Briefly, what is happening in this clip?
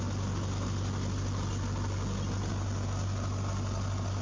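Cessna 152's four-cylinder Lycoming piston engine and propeller running steadily at low taxiing power, heard inside the cockpit as a loud, even hum.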